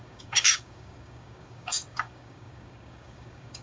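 Four short clicks and clinks at irregular spacing, made by hands working the starter cover off a Homelite Super XL chainsaw on a workbench. The first, about half a second in, is slightly longer, like a scrape.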